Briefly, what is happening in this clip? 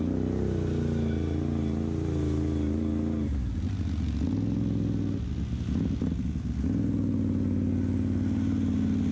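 Off-road vehicle engine running steadily under way, its pitch rising and falling several times as the throttle opens and closes.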